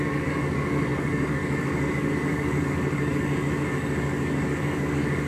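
1992 GMC Sierra pickup's engine idling steadily, an even hum with a faint high whine.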